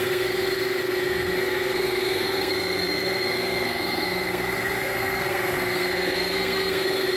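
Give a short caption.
A motor running steadily with a constant, unchanging hum.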